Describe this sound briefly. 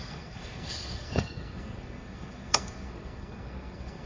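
Wrench and metal engine parts clinking and knocking as they are worked under the hood: about a dozen sharp, separate clicks and clanks at uneven intervals, over a low steady hum.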